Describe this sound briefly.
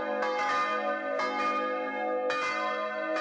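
Three bronze church bells swinging in the tower, their clappers striking in quick, overlapping strokes that ring together, with the low hum of the largest bell sounding underneath throughout.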